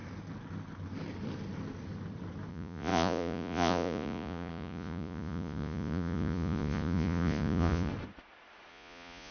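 Race cars at speed: a steady engine drone, with two cars going by about a second and a half apart some three seconds in, the pitch of each dropping as it passes. The sound drops off sharply near the end.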